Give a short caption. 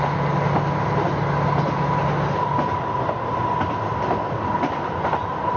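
KiHa 40 diesel railcar running at speed, heard from inside the car: a steady whine over wheels clicking across rail joints.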